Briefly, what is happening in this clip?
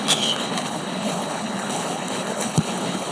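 A kicker's foot striking a football off a kneeling holder's hold for a field-goal attempt: one sharp impact late in the clip. Earlier, three faint short chirps over a steady outdoor background.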